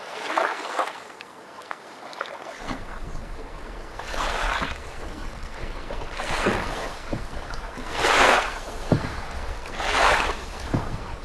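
Wooden paddle stroking through lake water from a small wooden boat, a swish about every two seconds, with a steady low hum underneath from about two and a half seconds in.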